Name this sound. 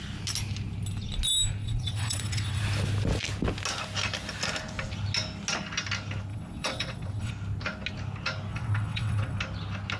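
nuts and bolts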